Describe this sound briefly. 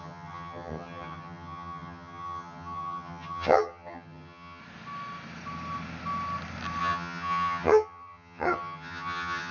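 A vehicle reversing alarm beeps on and on in an even, high pulsing tone.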